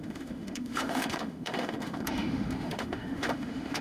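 Clear plastic clamshell container being handled and opened with gloved hands: a series of sharp plastic clicks and crackles, the loudest about three seconds in, over steady low background noise.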